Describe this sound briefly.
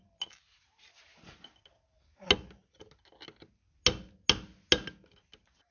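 Hammer blows on a steel punch against a tractor's front wheel hub while the front wheel bearing is fitted. Sharp metallic strikes, each with a short ring.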